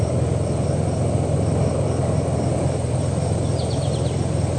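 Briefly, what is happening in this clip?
Bush campsite ambience.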